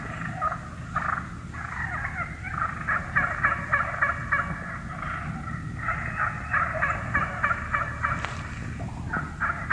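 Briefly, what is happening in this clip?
A flock of wild turkeys purring and clucking as they feed, with rapid rolling trills from several birds overlapping almost without pause.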